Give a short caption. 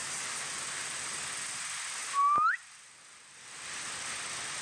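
A steady, loud hiss.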